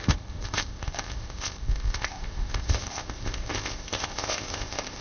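Thin plastic mailer bag crinkling and rustling in irregular crackles as hands rummage inside it.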